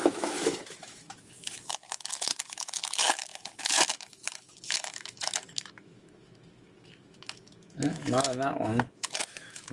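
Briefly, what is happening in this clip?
Foil wrappers of Bowman baseball card packs being torn open and crinkled by hand: a long run of crackly tearing and crinkling sounds with short pauses between them.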